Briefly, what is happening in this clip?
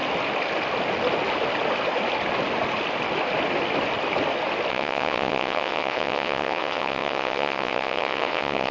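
Shallow stream flowing over rocks: a steady rushing and splashing of water that does not change.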